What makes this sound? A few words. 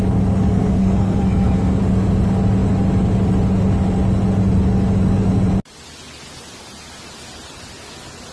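vehicle, rain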